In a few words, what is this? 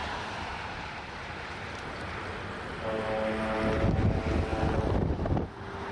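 wind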